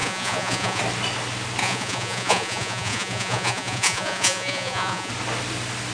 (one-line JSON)
{"title": "Captain Bens, Upper Riccarton, Christchurch, New Zealand - Cooking at Captain Bens take away food", "date": "2013-05-02 18:30:00", "description": "Recorded next to the counter while waiting for an order of Chinese food, using Zoom H4n.", "latitude": "-43.53", "longitude": "172.58", "altitude": "18", "timezone": "Pacific/Auckland"}